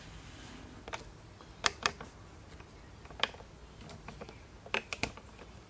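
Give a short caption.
Handling noise: about a dozen light clicks and taps at irregular intervals over a faint low hum.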